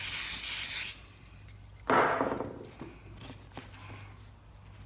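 Aerosol can of super glue (CA) accelerator sprayed in one hiss of about a second and a half onto a nylon strap being glued down. About a second later there is a single sharp knock as the can is set down on the wooden workbench, then faint handling of the strap.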